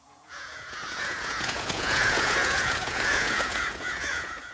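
A flock of crows cawing, many calls overlapping into a dense clamour that swells in about half a second in and dies away near the end.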